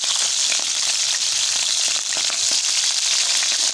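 Pre-cooked goat meat frying in hot oil in a stainless steel pot, a steady sizzle dotted with small crackles, while a wooden spoon stirs it.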